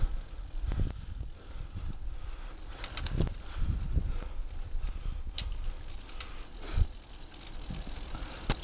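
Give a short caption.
A bicycle being ridden along a bumpy tarmac cycle path, its frame and parts rattling and knocking over the uneven surface, over a steady low rumble. Several sharper knocks stand out.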